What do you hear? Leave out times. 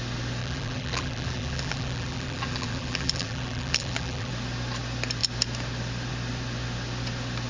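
Scattered small metallic clicks and taps of a wrench on the ignition coil's terminal nuts as the wire connections are snugged down, over a steady low hum.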